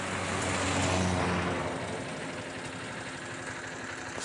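A vehicle engine running with a steady low hum under a rush of noise that swells about a second in and then eases.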